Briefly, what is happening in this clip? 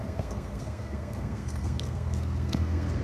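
Beagle puppy chewing on a chew stick, with a few sharp clicks.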